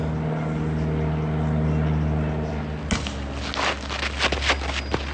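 A steady low hum, then a single sharp knock about three seconds in, followed by a string of irregular footsteps on a gravel driveway.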